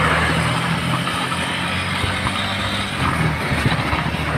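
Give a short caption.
Motorcycle-and-sidecar tricycle riding along a paved road: its engine runs with a steady low note under continuous rushing wind and road noise.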